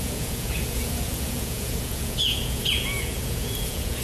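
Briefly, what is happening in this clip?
Outdoor ambience of small birds chirping.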